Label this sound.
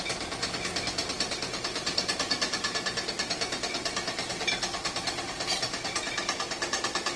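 corn mill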